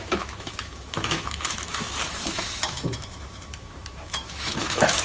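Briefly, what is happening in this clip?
Hand tools and small metal parts being handled on a workbench: scattered clicks, clinks and rustling.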